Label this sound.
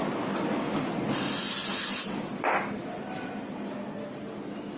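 spray can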